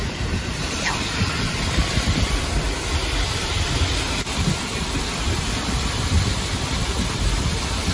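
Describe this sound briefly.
A car being driven: steady road and engine noise heard from inside, with a heavy low rumble.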